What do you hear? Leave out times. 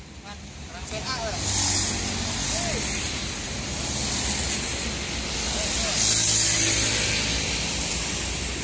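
Street traffic at a roadside bus stop: diesel bus engines running with a steady low rumble, motorbikes passing and background voices.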